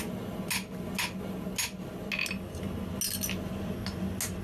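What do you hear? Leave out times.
Hand hammer striking hot steel on a steel anvil.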